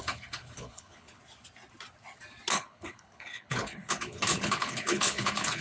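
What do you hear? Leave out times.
Industrial leather sewing machine stitching through thick leather straps in short runs: a rapid clatter of needle strokes.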